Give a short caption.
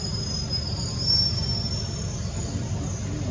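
Insects calling.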